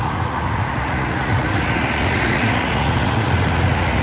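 Steady road-traffic noise from cars passing on a busy street, swelling a little as a vehicle goes by about halfway through.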